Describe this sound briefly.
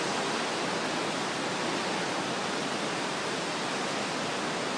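Ocean surf breaking over rocks: a steady, even rush of water.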